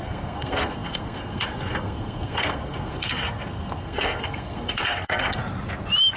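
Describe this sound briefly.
Aboard a boat at anchor: a steady low rumble with scattered irregular knocks and clicks, typical of small waves slapping the hull and gear knocking about.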